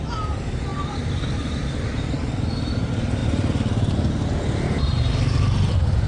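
Street traffic: a low rumble of passing motorbike engines that grows louder near the end as one comes close.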